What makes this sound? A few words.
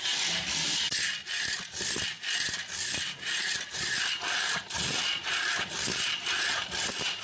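hand saw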